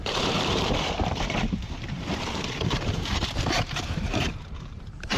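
Plastic bags and packaging rustling and crinkling as hands shift trash in a dumpster, in irregular bursts that are loudest about half a second in and again near the end.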